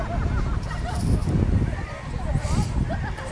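Indistinct chatter of people nearby, with wind rumbling on the microphone throughout.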